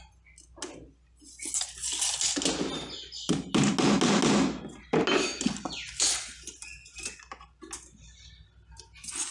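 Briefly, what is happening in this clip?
Hammer driving nails into plywood and timber formwork boards.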